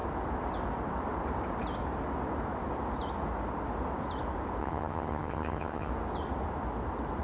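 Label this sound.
willow warbler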